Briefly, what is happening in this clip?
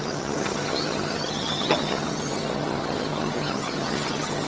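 Radio-controlled dirt oval late model cars racing: high electric motor whines rise and fall in waves as the cars lap, over a steady noise of tyres on dirt.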